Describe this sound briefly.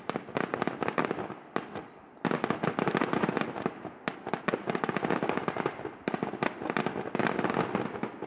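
Daytime fireworks going off in a rapid, dense barrage of bangs and crackling reports.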